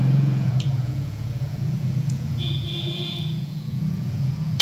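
A steady low, engine-like rumble over the faint sizzle of balls deep-frying in oil, with a sharp metal clink of a spatula against the pan near the end.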